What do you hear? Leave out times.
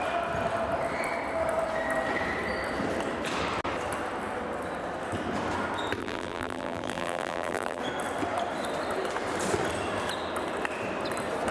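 Table tennis rallies: the ball clicking off bats and table at scattered moments, over a steady background din of the sports hall.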